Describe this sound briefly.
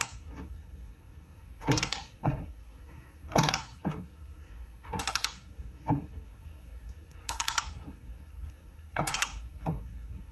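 Manual screwdriver driving a threaded insert into walnut through a drill guide.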